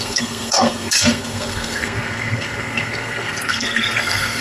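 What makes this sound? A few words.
spatula stirring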